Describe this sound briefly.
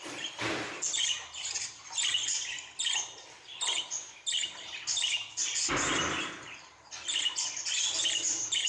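Budgerigar chattering and warbling in a fast, unbroken stream of short high chirps and squawks.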